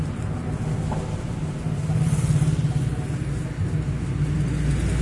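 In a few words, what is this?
engine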